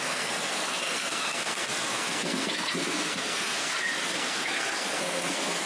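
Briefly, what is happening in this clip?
Indoor play area ambience: a steady rushing wash of background noise.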